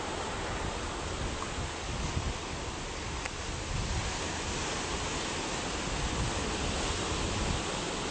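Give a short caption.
Steady rush of ocean surf, waves washing around the surfers, with an uneven low rumble underneath.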